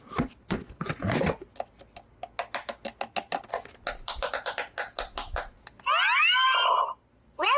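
Quick clicks, taps and crackles of hands opening and handling toy packaging, with a short rustle about one and a half seconds in. Near the end a pitched sound, about a second long, slides in pitch and cuts off suddenly.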